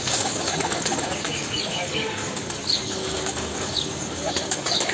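Domestic pigeons' wings flapping, with a quick run of sharp wing claps near the end.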